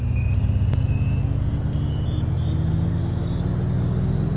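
A ship's diesel engine running steadily, its pitch slowly creeping up, with a faint high whine that climbs steadily above it.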